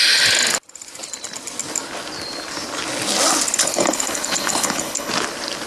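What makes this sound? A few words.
bag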